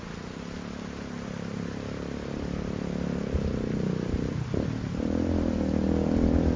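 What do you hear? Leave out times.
Heavy rain falling steadily.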